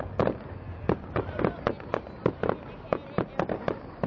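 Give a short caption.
Fireworks going off: a fast, irregular run of sharp pops and crackles.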